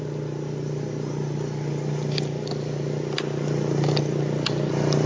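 A motor vehicle's engine running steadily and growing louder as it comes closer, with two sharp clicks in the second half and a few faint high chirps.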